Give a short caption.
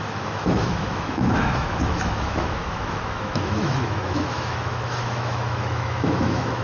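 Aikido hip throws (koshinage): a thrown partner lands on the tatami mats with heavy thuds.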